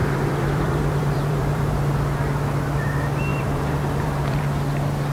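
Steady outdoor background noise with a constant low hum, and two short, faint bird whistles about three seconds in. The elephants do not trumpet.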